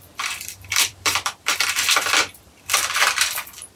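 Clear plastic jewellery container and jewellery being handled while a tangled necklace is picked out: a string of short, irregular rustles and light clicks of plastic and metal.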